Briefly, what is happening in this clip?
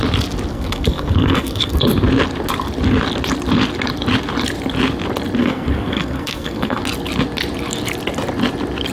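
Close-miked biting and chewing of crispy fried chicken drumsticks coated in a thick sauce: irregular crunches of the breading and wet chewing sounds.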